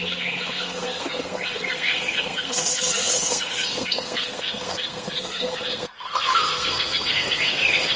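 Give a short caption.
Stripe-throated bulbul calling in short chirpy phrases over a steady background of insects.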